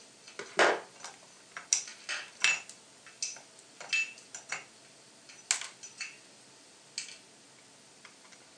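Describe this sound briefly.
Irregular clicks and short clatters of a screwdriver, a small screw and other hand tools being worked and set down on a wooden table, with the last trigger-guard screw coming out.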